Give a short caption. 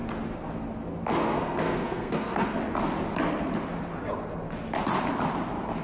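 Beach tennis paddles hitting the ball during a rally: a string of sharp pops at irregular intervals, several close together at times, echoing in a large indoor hall.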